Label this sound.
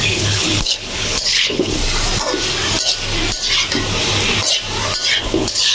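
spatula stirring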